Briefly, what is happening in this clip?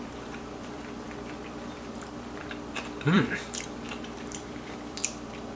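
A person chewing a mouthful of cooked morel mushroom with the mouth closed: faint, soft, scattered clicks of chewing over a steady low hum.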